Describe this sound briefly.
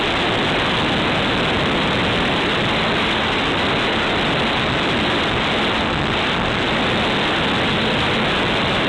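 Loud, steady rush of airflow and propeller noise on the microphone of a camera riding on a ParkZone T-28 Trojan RC model plane in flight, with a faint low hum from its electric motor that comes and goes.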